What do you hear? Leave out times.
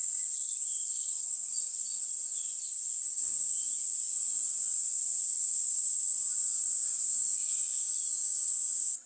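Steady, high-pitched insect buzzing recorded among weeds and grass.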